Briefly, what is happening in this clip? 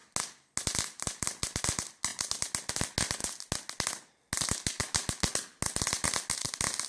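Ground firework spraying sparks and crackling.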